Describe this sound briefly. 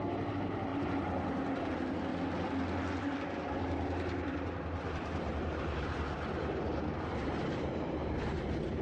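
Tasrail diesel-hauled coal train.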